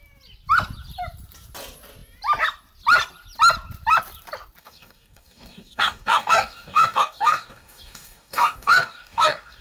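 Dog barking repeatedly, in runs of several quick barks with short pauses between the runs.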